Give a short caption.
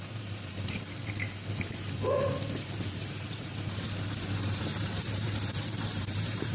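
Egg frying in butter in a Tefal non-stick pan over a low gas flame.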